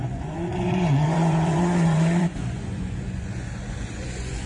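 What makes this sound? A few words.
car engine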